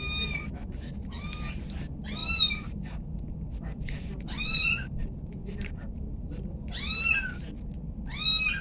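Kitten mewing: six short, high-pitched mews, each rising then falling slightly, spaced a second or two apart. These are the cries of a hungry littermate waiting to be fed while its brother nurses.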